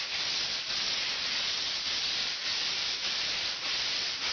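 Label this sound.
sanding block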